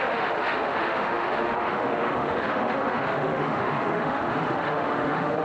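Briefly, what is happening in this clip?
Truck engine of an aerial lift boom truck running steadily at a constant speed.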